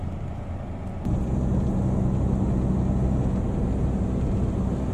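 Engine and road noise inside a moving pickup truck's cab: a steady low hum that steps up louder about a second in and then holds steady.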